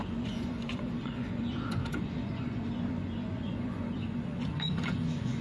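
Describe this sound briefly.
Scattered light clicks and handling of a Victor UX-Z11WMD MiniDisc system's B MD slot as a disc is loaded, over a faint steady hum.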